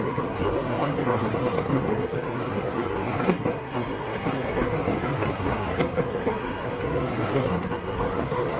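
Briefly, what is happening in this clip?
Izukyu 8000 series electric train running on the line: steady running noise with a held hum and occasional rail-joint clacks.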